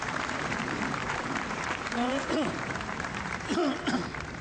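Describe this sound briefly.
A large crowd applauding.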